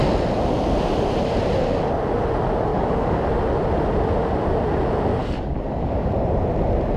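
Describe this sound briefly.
Wind rushing over the camera's microphone during descent under an open parachute canopy: a loud, steady buffeting rush that briefly drops away several times.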